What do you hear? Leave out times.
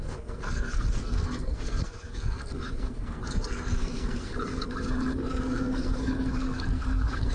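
Indistinct voices, with no clear words, over outdoor background noise.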